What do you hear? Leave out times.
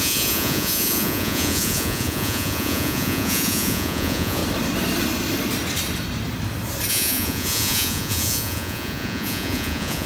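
A long train rolling past.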